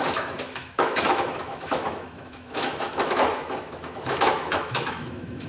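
Off-camera kitchen handling: four or five short sliding and rattling sounds, roughly a second apart, like a drawer and utensils being handled.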